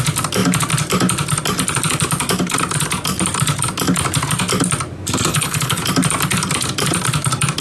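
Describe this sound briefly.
Fast, continuous typing on a Vortexseries VX7 Pro mechanical keyboard fitted with Outemu Blue clicky switches: a dense run of key clicks.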